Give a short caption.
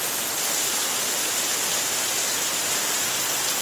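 Heavy monsoon rain pouring steadily onto dense foliage and palm leaves, a continuous loud hiss of falling water.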